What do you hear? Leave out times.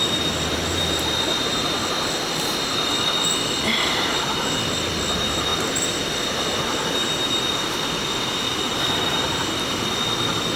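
Night chorus of rainforest insects: steady, high-pitched trilling over the constant rush of a nearby river.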